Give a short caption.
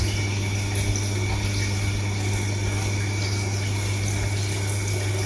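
Aquarium filter running: a steady trickle of water over a low, constant hum.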